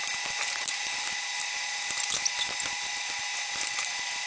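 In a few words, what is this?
plastic modules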